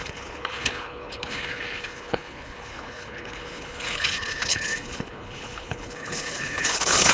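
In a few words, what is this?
skis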